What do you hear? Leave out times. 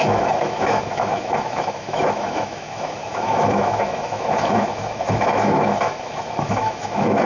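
Fingers rubbing and smoothing the wall of a soft, freshly coiled clay pot: a faint, irregular scraping with scattered small clicks and knocks.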